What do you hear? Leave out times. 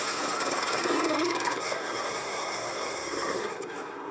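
Wood turning on a lathe, a tool cutting a spinning piece of wood with a steady scraping hiss over the lathe's hum.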